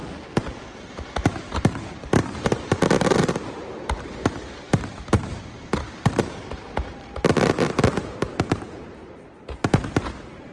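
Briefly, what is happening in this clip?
Aerial fireworks display: a dense run of sharp cracks and pops.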